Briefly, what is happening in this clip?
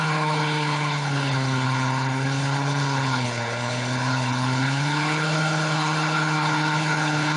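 Stihl 660 two-stroke chainsaw running at full throttle while ripping a log lengthwise on a chainsaw mill.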